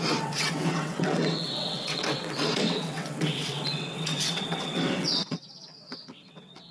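Clicks and knocks of hand tools and bar clamps being handled on a wooden workbench, with birds chirping faintly in the background. The sound drops off sharply about five seconds in, leaving only faint clicks and chirps.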